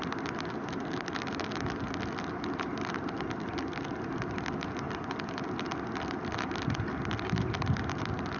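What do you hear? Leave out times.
Distant jet noise of an Airbus A319 on final approach: a steady hiss full of small crackles.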